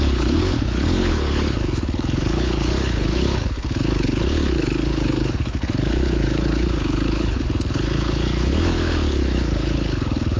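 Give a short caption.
2009 KTM 530 EXC single-cylinder four-stroke dirt bike engine, revving up and down again and again as it is ridden along a trail.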